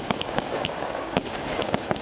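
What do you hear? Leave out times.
Fireworks going off in an aerial display: a rapid, irregular string of bangs and crackles with no pause.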